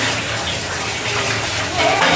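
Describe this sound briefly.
Metal spoon clinking against a ceramic bowl while stirring flour and water into a thin paste, with several sharp clinks.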